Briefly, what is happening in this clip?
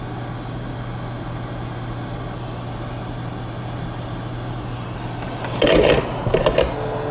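Handheld heat gun blowing with a steady hum.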